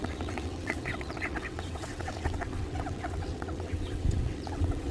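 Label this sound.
duck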